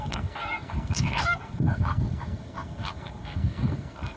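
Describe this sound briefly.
A flock of greater flamingos calling: many goose-like honks and gabbling calls overlapping without pause, with bouts of low rumbling underneath.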